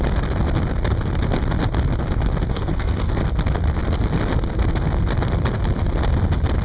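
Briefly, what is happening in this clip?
Inline-four 750 cc motorcycle engine heard from onboard at road speed, mostly covered by heavy wind buffeting on the microphone.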